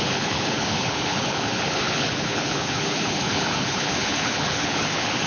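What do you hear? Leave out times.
Industrial tomato washing machine running: a steady rush of water from spray nozzles and a bubbling wash tank, with the machine's motor running underneath.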